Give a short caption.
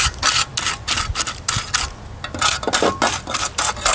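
Steel hand trowel scraping and smoothing wet concrete, in many short, irregular strokes, as the concrete cap around a post's base is finished.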